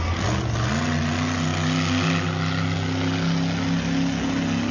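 Monster truck engine revving up about a second in, then held steady at high revs.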